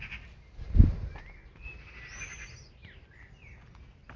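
Birds calling outdoors, whistled notes that glide up and down, with a short bleat at the start and a loud low thump about a second in.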